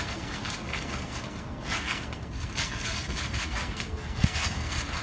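Feet bouncing on a trampoline mat: soft, irregular thumps and rustles, with one sharper thump about four and a half seconds in.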